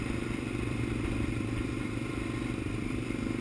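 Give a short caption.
Honda CBR600F inline-four engine running steadily at highway cruising speed, heard from the rider's seat over road noise.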